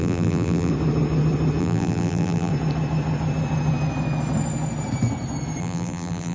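Candy Grand'O Vita front-loading washing machine on the 400 rpm final spin of its duvet cycle: a steady motor hum and drum rumble with a faint high whine. About four and a half seconds in there is a single light knock, and the whine then falls in pitch while the sound gradually quietens, as the spin slows.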